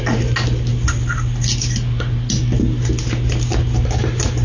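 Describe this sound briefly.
Light, irregular clicks and ticks of a hex driver working the cylinder head screws on a Dynamite Mach 2 .19 nitro RC engine, over a steady low hum.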